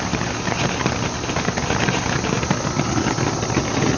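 Ground fountain firework spraying sparks: a steady hiss thick with rapid crackling.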